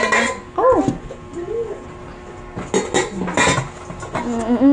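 A stainless-steel cooking pot and its glass lid clank and clatter as they are handled, with sharp metallic hits at the start and again twice around three seconds in. About a second in there is a short cry that rises and falls in pitch.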